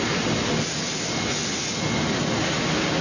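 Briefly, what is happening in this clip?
Chip-N-Saw sawmill machine running, a loud, steady mechanical din with a hiss.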